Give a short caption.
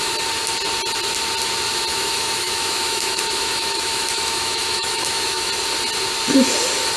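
TIG welding arc burning steadily on mild steel, a low hiss with a steady whine from the welding machine.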